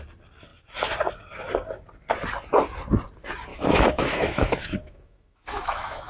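Canvas of a camper annex being pulled and tucked by hand: irregular rustling and scraping, with a brief silence about five seconds in.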